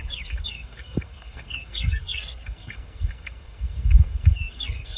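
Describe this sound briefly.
Many small birds chirping and calling in short, repeated notes.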